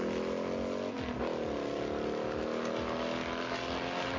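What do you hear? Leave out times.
Two drag-racing cars, a Mercedes CLS AMG and a VW Golf, accelerating hard down the strip.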